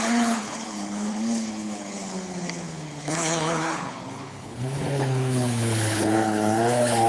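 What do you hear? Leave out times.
Rally car engines revving hard, one car after another, among them a Peugeot 106. The engine note climbs and drops again and again as the cars shift through the gears on a twisty tarmac stage, with some tyre squeal in the corners.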